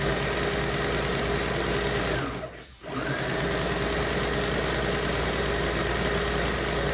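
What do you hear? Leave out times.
Electric sewing machine running at a steady speed as it stitches through fabric, a constant motor hum with a steady whine.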